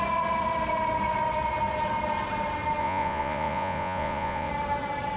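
A fire engine's siren sounding one long steady tone that slowly falls in pitch as the truck pulls away down the street, over a low rumble of traffic.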